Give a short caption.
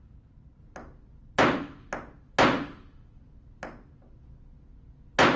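Ball-peen hammer striking a steel pin punch to drive a stuck pin out of a 1920s Monroe mechanical calculator part held in a metal jig: about eight sharp metallic blows, irregularly spaced, some heavy and some light. These are test hits to see whether the pin is loose enough, and it does not seem to give.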